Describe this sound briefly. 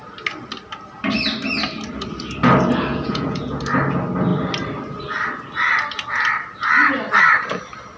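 Nethili (anchovy) fry deep-frying in oil in an aluminium kadai, crackling throughout.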